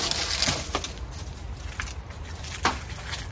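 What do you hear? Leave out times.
Rustling and scraping of a twin-wall polycarbonate greenhouse roof panel being handled and slid along the roof frame, with a few sharp knocks.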